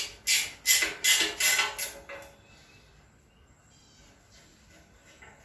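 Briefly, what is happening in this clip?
Metal clinks and clicks of a hand wrench working the bolts that hold the steel pan seat of a Ford 8N tractor.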